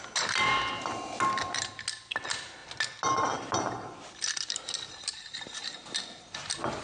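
Steel C-clamp being unscrewed and lifted off a brake caliper after pushing the pistons back, with irregular metal clinks and taps as the clamp knocks against the caliper. A few of the clinks ring briefly.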